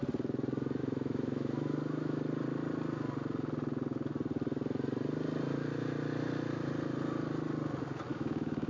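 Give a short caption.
A vehicle engine running loud and close, held at high revs.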